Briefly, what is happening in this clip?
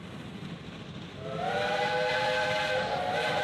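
Steam whistles of geared steam locomotives. A lower-pitched chime whistle sounds two long blasts with a short break between them. After a pause, a higher-pitched chime whistle sounds several blasts, each note a chord of about three tones.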